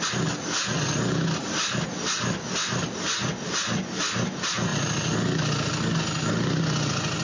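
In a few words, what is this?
truck engine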